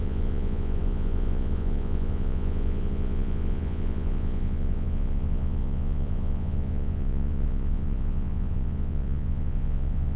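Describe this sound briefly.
Heavy truck's diesel engine idling with a steady low hum.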